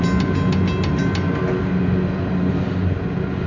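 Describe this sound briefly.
A freight train's hopper wagons roll past over the rails while a Western Cullen Hayes mechanical level-crossing bell rings in rapid, regular strikes.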